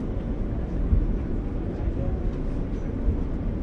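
NYC subway Q train heard from inside the car while it runs: a steady, deep rumble of wheels and car body on the track, with a brief louder bump about a second in.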